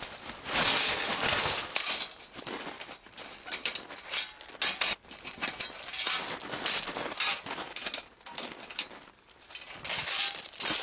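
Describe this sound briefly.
Camping gear being handled and set up.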